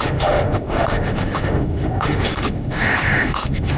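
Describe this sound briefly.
Small utensil clicking and scraping against a miniature clay pot as chopped onion and tomato are stirred and sautéed. A crow caws a few times.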